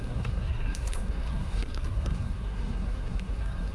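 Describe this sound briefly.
Steady low rumble with a few faint metallic clicks and taps as the Honda EX5 engine's right crankcase cover and auto clutch are lifted off the crankcase.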